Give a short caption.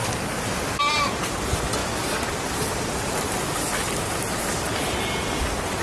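Vegetables sizzling in an iron wok over a wood fire: a steady hiss with small crackles.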